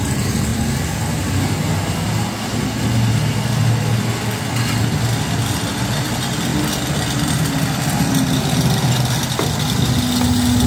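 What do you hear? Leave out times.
Experimental noise performance: a loud, steady low drone with a rough, engine-like buzz and hiss above it, played through an amplifier from percussion objects, without distinct strikes.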